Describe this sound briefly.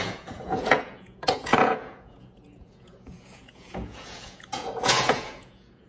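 Tableware handling.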